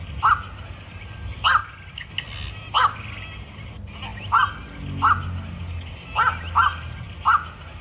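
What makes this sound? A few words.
animal call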